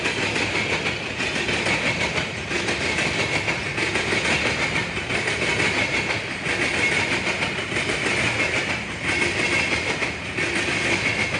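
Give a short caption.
Freight train of covered hopper cars rolling past, its wheels clicking over the rail joints, with a steady high-pitched tone above the rumble.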